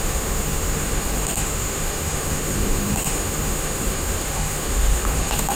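A few sharp clicks of computer input: a pair about a second in, one about halfway, and a quick cluster of three or four near the end. Under them is a faint steady hiss with a thin high whine.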